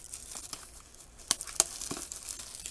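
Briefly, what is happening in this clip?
Plastic shrink wrap being torn and crumpled off a cardboard trading-card blaster box.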